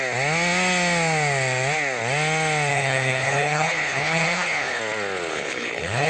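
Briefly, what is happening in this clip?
Stihl two-stroke chainsaw running at full throttle while cutting through a wood block, its engine note dipping slightly in a regular rhythm as the chain bites.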